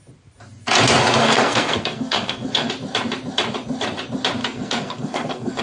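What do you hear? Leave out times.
Epson XP-355 inkjet printer printing a page.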